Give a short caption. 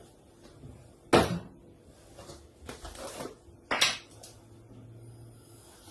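Clunks of kitchenware being handled and set down.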